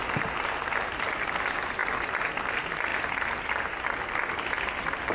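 Spectators applauding a won point in a table tennis match: steady, dense clapping.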